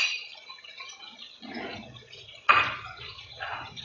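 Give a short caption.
Chopped tomatoes and spices frying in hot oil in a pot.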